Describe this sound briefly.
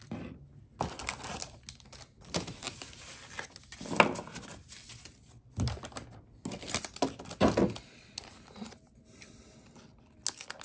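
Foil booster-pack wrapper being torn open and crinkled by hand: intermittent rustling and ripping.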